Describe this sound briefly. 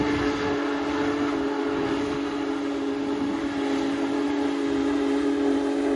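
Steam whistle of Union Pacific Big Boy No. 4014 blowing one long chord of several tones as the locomotive approaches.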